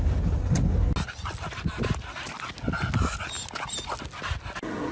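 A low rumble of a moving car with a window down for about the first second, then a dog panting in short uneven breaths.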